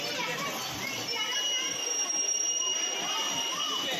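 Bumper car ride: riders' voices and shouts, with a steady high-pitched whine that starts about a second in and holds for about two and a half seconds.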